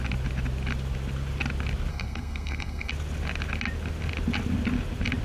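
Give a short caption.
Low, steady engine and road drone heard inside a Mercedes-Benz car's cabin, with scattered irregular light ticks and taps over it.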